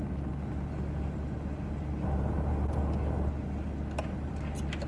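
Steady low hum of a parked car's idling engine heard inside the cabin, with a few faint clicks.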